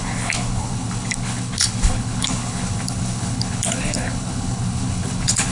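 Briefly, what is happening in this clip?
Plastic snack wrapper crinkling and rustling in hands, in irregular bursts over a steady low hum.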